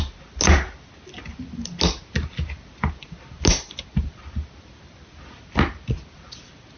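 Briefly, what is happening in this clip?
Clear glue-based glitter slime being stretched and squished by hand, giving irregular sharp wet clicks and pops.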